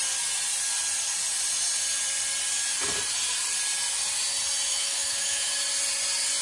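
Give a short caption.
A few quiet handling clicks.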